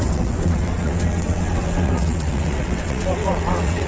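Steady low rumble of a tourist road train running, heard from inside its open-sided passenger carriage, with faint passenger voices about three and a half seconds in.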